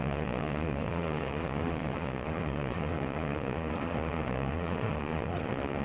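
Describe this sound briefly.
Steady running noise of a Taiwan Railways DR3000 diesel multiple unit heard from inside the passenger cabin: underfloor diesel engine drone mixed with the rumble of wheels rolling on the rails, at an even level throughout.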